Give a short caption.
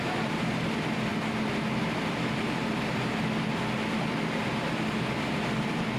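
Steady low hum of a ship's machinery at anchor, with an even rushing noise of wind and sea over it.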